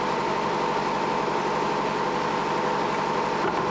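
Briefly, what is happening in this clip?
Shizuoka B-15V CNC vertical machining center running, a steady hum and whine of its motors and drive.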